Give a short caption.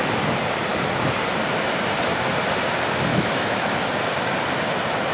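Wide river waterfall and rapids, white water rushing over a rock ledge in a steady, unbroken noise.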